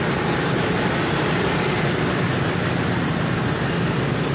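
Motor scooter riding through dense motorbike traffic: a steady low engine hum over road and wind noise, holding an even level throughout.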